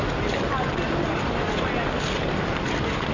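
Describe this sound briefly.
City street ambience recorded while walking on a pavement: a steady wash of distant traffic and low wind rumble, with scattered footsteps and faint voices of passers-by.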